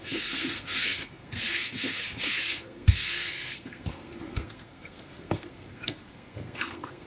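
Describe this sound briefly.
A hand rubbing and smoothing patterned paper down onto a glued chipboard album page.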